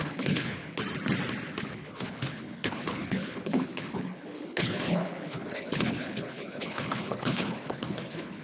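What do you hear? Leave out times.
Several basketballs bouncing on a hardwood gym floor as players dribble and shoot, giving a rapid, irregular patter of sharp bounces that echo in the large hall.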